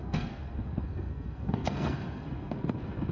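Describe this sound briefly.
Many fireworks and firecrackers going off at once across a neighbourhood: an unbroken rumble of overlapping distant bangs, crossed by many sharp cracks.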